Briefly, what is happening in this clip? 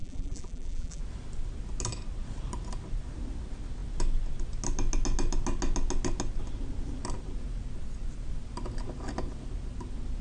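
Small metallic clicks and ticks of steel tweezers placing tiny lock pins into the slots of a metal pin tray, scattered and irregular.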